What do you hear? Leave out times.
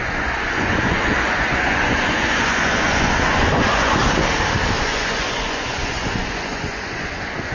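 Wind rushing over the microphone.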